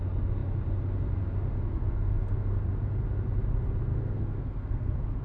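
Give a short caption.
Steady low road rumble of a car driving on a highway, engine and tyre noise as picked up by a dash cam inside the cabin, with a few faint ticks.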